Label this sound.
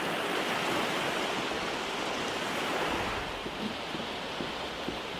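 creek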